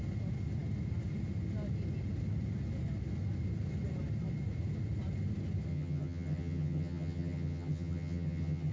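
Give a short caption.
Jet airliner cabin noise during the landing approach.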